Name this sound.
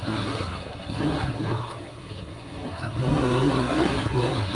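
vehicle engine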